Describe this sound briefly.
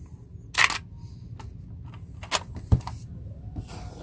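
Clicks and knocks of plastic from handling a Sharp JC-128 portable cassette player with its tape door open.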